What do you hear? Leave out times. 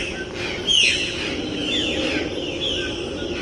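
Tropical forest birds calling.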